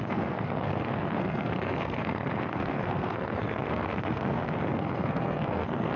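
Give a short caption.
Steady wind rush buffeting the microphone of a camera carried on a moving vehicle, with the vehicle's running noise underneath.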